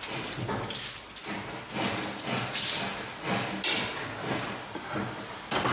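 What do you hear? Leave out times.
Knocks and rattles of a folding metal step ladder being handled and shifted, among scattered rustles.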